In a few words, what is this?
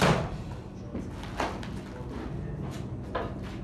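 knock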